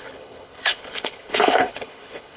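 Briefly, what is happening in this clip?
Small handling noises of wires and a taped battery pack being handled on a cutting mat.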